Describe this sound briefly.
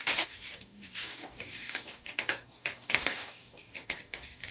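Glossy pages of a photo book being turned and handled: repeated short rustles and flaps of stiff paper.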